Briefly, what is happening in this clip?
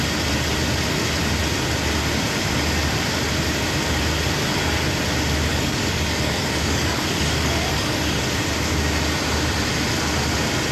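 Diesel engines of a standing passenger train idling.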